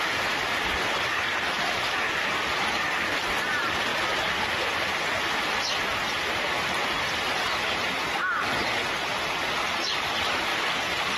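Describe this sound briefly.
Shallow river flowing steadily over riffles, with occasional short bird calls, crows among them.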